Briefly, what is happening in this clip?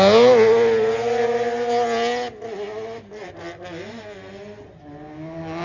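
Drift car engine revving hard while the car slides sideways, its pitch dipping and climbing with the throttle over the hiss and squeal of spinning tyres.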